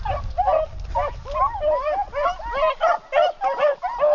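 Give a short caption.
A pack of beagles baying on a rabbit track.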